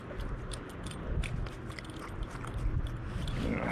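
Soft crackling rustle and scattered small clicks as a gloved hand handles a small bream that is still on stinger hooks.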